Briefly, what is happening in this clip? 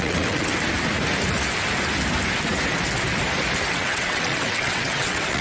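Steady heavy rain falling, with low rolls of thunder rumbling up several times.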